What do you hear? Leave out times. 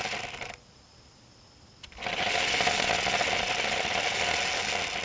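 Parrot Jumping Sumo robot's small electric drive motors running as it drives over asphalt, a steady whirr with a fixed tone.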